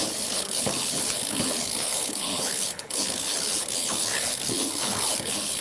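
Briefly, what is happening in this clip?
Conventional fishing reel being cranked steadily, a continuous mechanical whirring and clicking, as a hooked lingcod is reeled up from deep water on a jig.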